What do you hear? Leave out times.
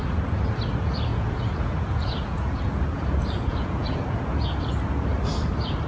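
Canada goose goslings peeping.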